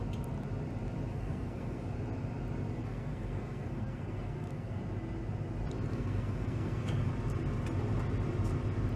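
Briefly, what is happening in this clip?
Glass labware clinking: a glass beaker cover and beakers are lifted, set down and tapped together, giving scattered sharp clinks, most of them in the first two-thirds. A steady low rumble runs underneath.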